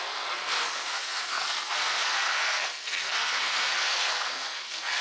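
Skis sliding downhill on a groomed snow slope: a steady scraping hiss of the skis on the snow, easing briefly about three seconds in and again near the end.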